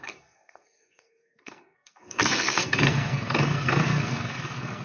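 Hero Splendor Plus's 97cc single-cylinder four-stroke engine being kick-started. It is quiet for about two seconds, then catches and runs loudly before easing off toward idle. Its running note has a strange noise from inside the engine, which the owner takes as the sign the engine is due for repair work.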